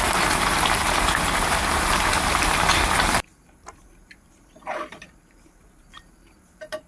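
Chicken and potato curry bubbling steadily as it simmers in a metal pot on the stove, cutting off abruptly about three and a half seconds in. Then a few faint taps as the curry is served into a glass bowl.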